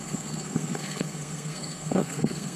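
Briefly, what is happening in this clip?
Field insects trilling steadily, with short chirps repeating at an even pace, and a handful of sharp clicks and taps scattered through.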